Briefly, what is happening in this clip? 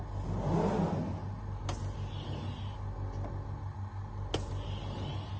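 CNC glass cutting table running as its cutting head travels over a glass sheet: a steady low hum with a pulsing texture, broken by a few sharp clicks and short hisses.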